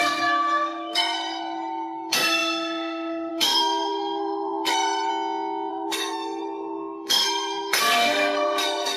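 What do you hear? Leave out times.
Five-bell Barigozzi 1952 bronze church bell ring in D, struck by hand from the clavier keyboard in allegrezze.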